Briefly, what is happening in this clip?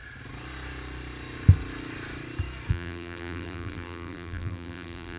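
Yamaha TW200's small single-cylinder four-stroke engine running at low speed, its pitch rising and falling with the throttle. Sharp knocks and clatter come from the bike jolting over rock ledges.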